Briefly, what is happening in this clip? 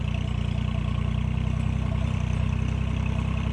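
John Deere 3028EN compact tractor's 28 hp three-cylinder diesel engine running steadily under load while it drives a rear rotavator through dry soil. It grows slightly louder as the tractor comes closer.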